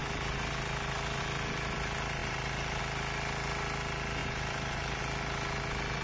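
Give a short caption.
Texas Alligator 9DPE power weeder's single-cylinder diesel engine running steadily under load, with a rapid, even knock, while its rotary tines churn through wet paddy mud.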